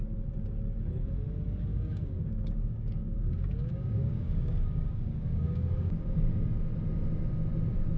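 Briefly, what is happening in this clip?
Engine of a snow-plowing machine running under load, its pitch rising and falling as it speeds up and slows.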